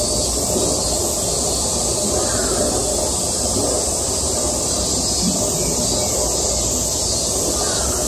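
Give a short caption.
Cicadas droning steadily in a high, unbroken chorus, over a low murmur of visitors' voices.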